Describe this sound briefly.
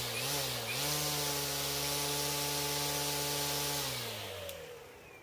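Ego 56-volt cordless string trimmer motor spinning the head with no load. The trigger is blipped a few times so the pitch rises and dips.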